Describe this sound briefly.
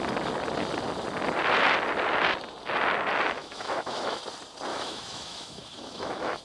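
Wind rushing over the microphone of a body-worn camera and skis sliding and scraping on packed, tracked snow.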